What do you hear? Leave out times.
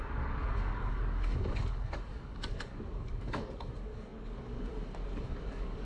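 Steady wind buffeting on the microphone and tyre rumble from a bicycle riding along a paved path.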